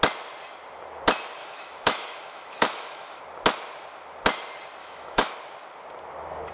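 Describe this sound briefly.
TriStar T-100 9mm pistol firing.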